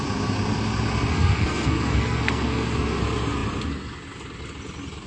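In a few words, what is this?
truck engine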